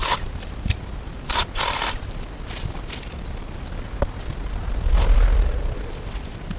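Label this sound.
saw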